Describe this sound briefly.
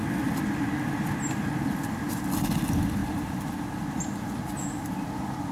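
Backyard ground-feeder ambience: a steady low rumble in the background.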